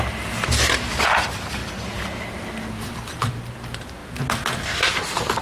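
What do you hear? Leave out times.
Sheets of paper being handled and turned close to the table microphones, a scatter of short rustles and taps over a quiet room background.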